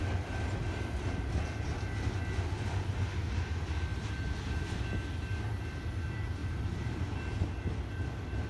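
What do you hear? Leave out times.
Freight cars of a double-stack intermodal train rolling past close by: a steady heavy rumble of steel wheels on rail.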